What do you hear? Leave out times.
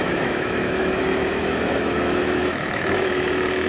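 Motorcycle engine running at a steady cruise, heard from the rider's seat with wind and road noise on the microphone.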